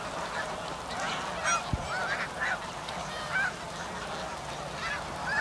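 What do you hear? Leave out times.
A large flock of snow geese calling continuously, many short honks overlapping into a steady chorus.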